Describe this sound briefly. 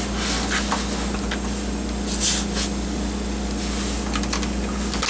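Small plastic cable connectors clicking together and thin wires rustling as the leads of RGB LED halo rings are plugged into their controller: scattered light clicks.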